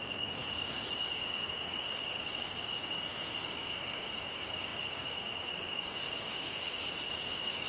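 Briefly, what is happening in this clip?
An owl hooting in short runs of two to four notes, over a steady high-pitched chorus of night insects.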